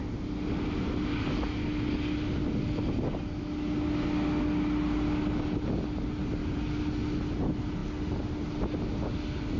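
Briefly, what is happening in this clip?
The ro-ro ferry MV Earl Thorfinn's engines run with a steady hum as she manoeuvres in to berth. Heavy wind buffets the microphone over it.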